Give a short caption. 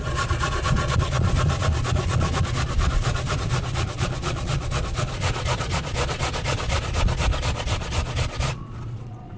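Raw potato rubbed fast on a flat metal hand grater over a steel bowl.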